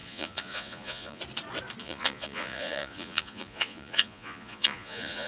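Close-miked chewing of a mouthful of pork curry and rice, with wet mouth clicks and smacks at irregular intervals. Fingers mix the curry and rice on the plate.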